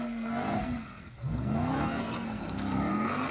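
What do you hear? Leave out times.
Ram TRX's supercharged 6.2-litre V8 revving hard under load while towing a caravan, in repeated surges whose pitch climbs and drops back with each shift or lift off the throttle.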